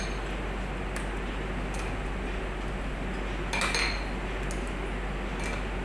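A metal spoon clinking and scraping against glass bowls as curd raita is spooned into a small glass serving bowl: a few light, scattered clinks, the loudest cluster about four seconds in.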